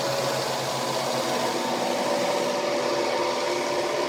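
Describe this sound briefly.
Jasper replacement marine engine running at a steady idle in the boat's engine bay.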